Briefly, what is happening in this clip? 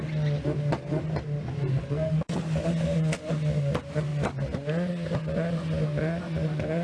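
Car engine held at high, steady revs, broken by a string of sharp cracks, with voices talking in the background.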